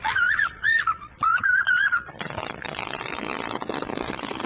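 A child blowing a small metal toy wind instrument: three short, loud, wavering high notes in the first two seconds. After that comes a steady scratchy, rustling noise.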